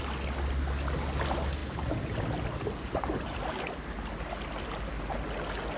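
Footsteps wading through shallow muddy floodwater, sloshing and splashing with each stride in an irregular patter.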